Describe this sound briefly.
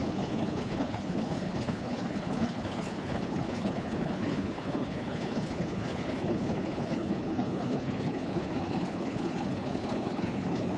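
Freight train of covered sliding-hood wagons rolling steadily past, a continuous rumble and rattle with the wheels clicking over the rail joints.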